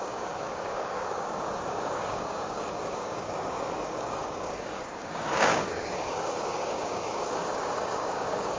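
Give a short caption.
Handheld gas torch flame hissing steadily as it burns against a large sucker fish's armoured scales.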